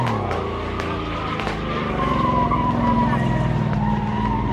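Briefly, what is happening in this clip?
A car's engine revving hard while its tyres squeal and spin on the pavement.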